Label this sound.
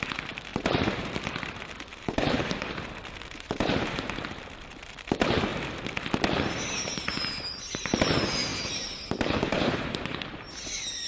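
firework cake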